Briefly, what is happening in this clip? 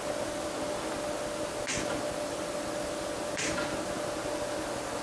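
Pruning shears snipping through schefflera leaf stems.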